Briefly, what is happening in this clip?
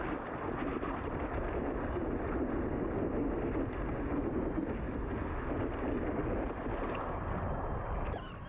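Water splashing and sloshing against a surfboard as it is paddled, close to a board-mounted camera.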